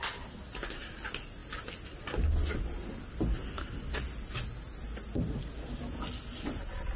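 Dull thumps and knocks of plywood boards being handled and set down, the loudest about two and a half seconds in, with lighter clicks between, over a steady high-pitched chirring of crickets.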